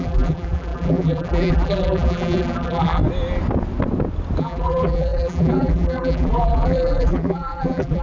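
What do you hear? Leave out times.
1972 Alfa Romeo Spider 1600's twin-cam four-cylinder engine under way. Its revs rise and fall as it is driven through the gears.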